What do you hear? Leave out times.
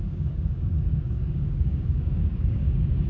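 A car driving.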